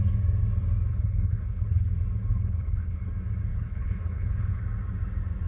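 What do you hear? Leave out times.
Low, steady vehicle rumble heard from inside a car, slowly fading.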